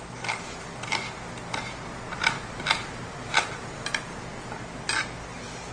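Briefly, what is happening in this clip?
Chef's knife chopping fresh ginger on a wooden cutting board: a slow, uneven series of short, sharp knocks of the blade on the board, about nine in all.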